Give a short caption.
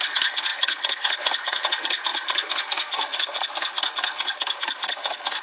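Cricut Maker 3 cutting machine running a cut on glitter cardstock: a rapid rhythmic mechanical buzz from the carriage and blade moving across the mat.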